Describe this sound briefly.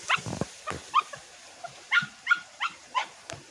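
Hunting dog yipping: short, high yelps, each falling sharply in pitch, coming singly and in loose clusters of two or three. This is the yip of a hunting dog working a scent.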